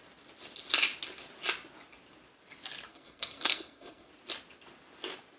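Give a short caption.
Eating at the table: chewing with about half a dozen sharp clicks and crunches scattered through.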